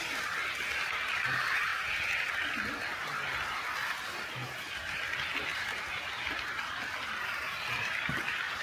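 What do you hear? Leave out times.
HO-scale model train running on KATO Unitrack: a steady whirring rolling noise that swells slightly now and then, with faint voices in the background.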